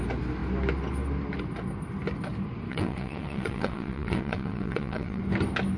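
Horse-drawn tram car rolling along its rails: a steady low rumble from the iron wheels with irregular rattles and knocks from the car, and the horse's hooves clopping as it walks.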